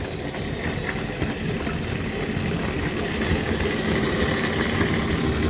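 O gauge model train running along its track, the wheels and motor rumbling and rattling; it grows louder toward the middle and fades near the end as the train passes.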